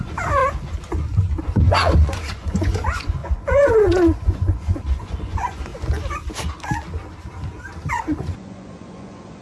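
Young golden retriever puppies whimpering and squealing: several short calls, the longest sliding down in pitch about three and a half seconds in, over a low rustling rumble that stops near the end.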